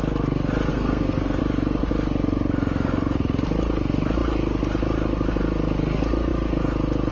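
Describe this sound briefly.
Yamaha WR450F dirt bike's single-cylinder four-stroke engine running steadily, with little change in revs, as the bike rides along a rough dirt track.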